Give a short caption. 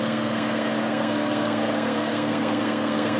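1969 John Deere WA-14 four-wheel-drive tractor's diesel engine running steadily under load while pulling a 12-bottom plow through the field.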